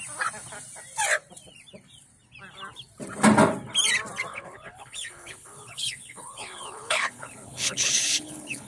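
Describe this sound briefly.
A flock of chickens clucking while they peck at food scraps.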